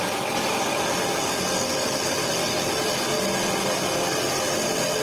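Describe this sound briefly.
Electric drill motor running steadily as a Forstner bit bores a large hole into a thick wooden beam, with a steady motor whine.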